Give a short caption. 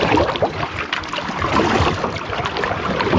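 Kayak paddling on calm water: small irregular splashes and drips as the paddle dips in and out, with water lapping at the plastic hull.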